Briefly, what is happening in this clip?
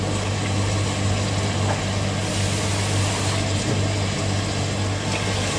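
Onion, spice and tomato masala sizzling and bubbling steadily as it fries on a high flame in an aluminium pot, with the swish and scrape of a slotted spoon stirring it now and then.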